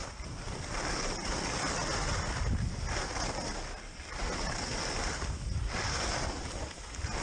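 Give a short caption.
Skis hissing and scraping over packed snow through a run of turns.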